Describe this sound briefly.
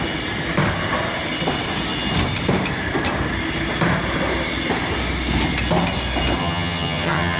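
Automatic hinge joint fence machine running: a steady mechanical clatter from its chain drives and wire-working heads.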